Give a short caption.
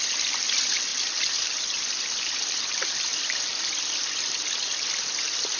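Shallow stream trickling and babbling over stones, steady throughout.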